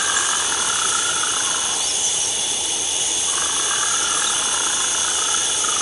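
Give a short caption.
Night chorus of insects and frogs.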